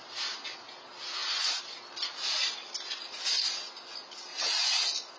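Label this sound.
broom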